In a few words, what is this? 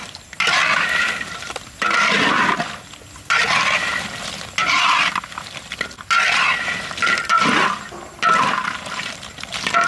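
spatula in wok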